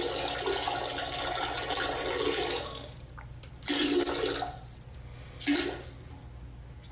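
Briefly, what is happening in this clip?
Toilet flushing.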